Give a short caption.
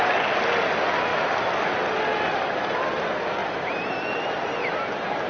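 Stadium crowd applauding and cheering.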